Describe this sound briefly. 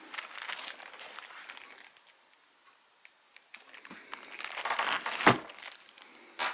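Crinkling and rustling of a cardboard firework box and its packaging being handled close up.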